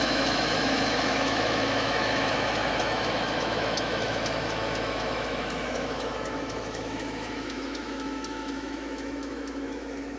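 An engine running steadily with a low, even hum, gradually fading over several seconds.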